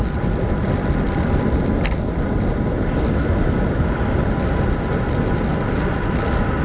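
Loud, steady wind rushing over the microphone of a bike-mounted camera as a road bicycle descends at speed, with tyre noise from the asphalt.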